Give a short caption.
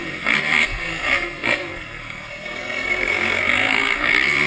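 Racing quad's engine running hard, its pitch rising and falling over and over with throttle and gear changes, heard close from on board. A few sharp knocks cut through along the way.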